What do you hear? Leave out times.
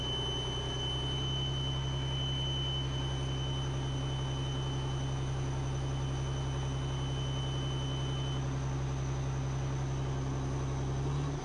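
Marmon 57P semi truck's diesel engine running, heard from inside the cab.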